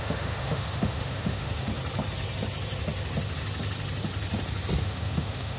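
Dafra Apache 200 motorcycle's single-cylinder engine idling steadily, a low running sound with small uneven pulses.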